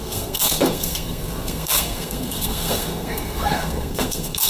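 Low room tone broken by three scattered sharp clicks and knocks, about half a second in, one and a half seconds in and near the end, from students at their Chromebooks, closing them as they finish.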